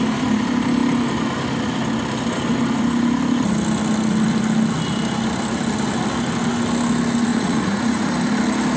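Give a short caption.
Cotton candy machine running, its motor spinning the heated head in the bowl with a steady, even hum.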